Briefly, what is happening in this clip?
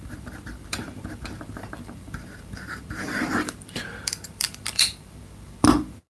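Pen scratching on notebook paper while writing a note, faint and on and off.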